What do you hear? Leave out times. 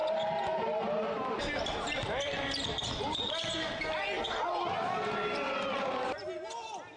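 Live gym sound of a basketball game: a basketball bouncing on the hardwood court, with players' and spectators' voices echoing in the large hall.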